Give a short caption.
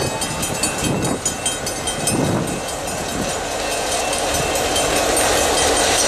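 EMD GP9 diesel locomotive leading a freight train past at close range.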